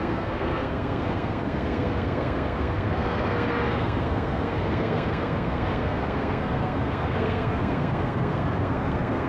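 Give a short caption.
Jet airliner engine noise: a loud, steady rush.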